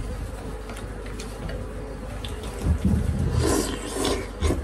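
A person slurping noodles from a bowl: a few short wet slurps in the second half, with a soft low thump just before them.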